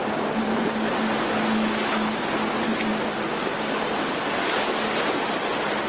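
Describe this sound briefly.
Steady rush of surf and wind on the microphone, with the drone of outboard engines as center-console boats run past at speed through choppy water.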